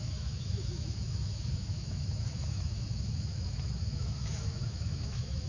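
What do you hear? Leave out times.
Steady high-pitched drone of an insect chorus, over a low steady rumble.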